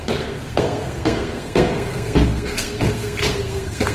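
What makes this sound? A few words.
footsteps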